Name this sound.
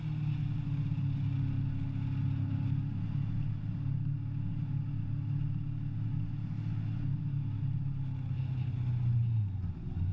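motorcycle engine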